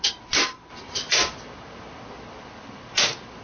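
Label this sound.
circuit breaker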